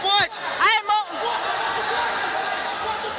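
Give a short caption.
Shouting voices and crowd chatter echoing in a large hall.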